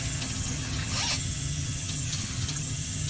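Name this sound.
surgical drill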